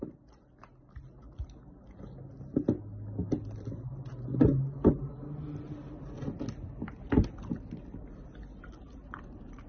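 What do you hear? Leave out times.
A Doberman biting and chewing chunks of raw meat.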